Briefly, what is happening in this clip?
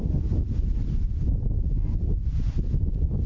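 Wind buffeting the microphone.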